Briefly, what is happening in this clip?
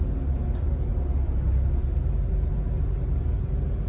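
Volvo B7TL double-decker bus's diesel engine heard from inside the passenger saloon while the bus drives.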